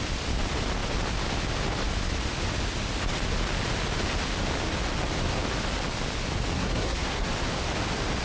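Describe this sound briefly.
Wind rushing over the microphone during a parachute descent: a steady, unbroken rush, heaviest in the low end.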